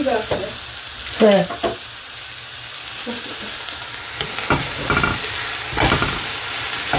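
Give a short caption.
Bread slices frying in a nonstick pan with a light sizzle, while a metal spatula scrapes and knocks against the pan as it turns and presses them.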